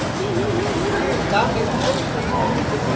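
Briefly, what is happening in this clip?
Busy outdoor street ambience: a crowd's scattered voices and chatter over road traffic.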